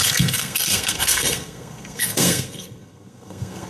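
A hand-held wooden divination chair clattering in a run of rapid knocks against a wooden table, then one loud sharp strike about two and a half seconds in.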